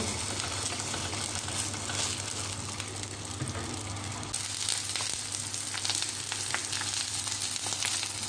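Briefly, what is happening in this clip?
Squares of filled msemen dough frying in hot oil in a non-stick pan.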